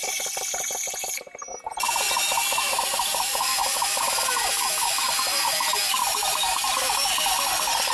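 Small metal lathe running while a turning tool cuts a metal workpiece, with a fast, even mechanical rattle. The sound drops away briefly about a second in, then resumes.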